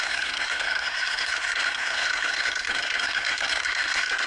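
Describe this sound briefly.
Craftsman wood lathe motor starting up.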